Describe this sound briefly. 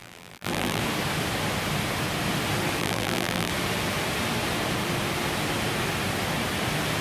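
Jewel Changi's Rain Vortex indoor waterfall: a heavy, steady rush of water pouring from the roof opening into its basin.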